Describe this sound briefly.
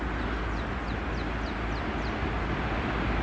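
Pair of EMD SD40E diesel locomotives approaching: a steady engine rumble with wheel and rail noise, growing gradually louder. A bird gives a few short, high, falling chirps over it.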